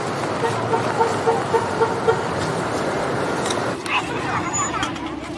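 Busy town street ambience: crowd chatter and passing traffic, with a quick run of short beeps about half a second in.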